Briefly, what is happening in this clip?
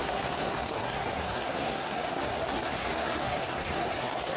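Heavy rain falling steadily, pattering on an umbrella overhead as a dense, even hiss.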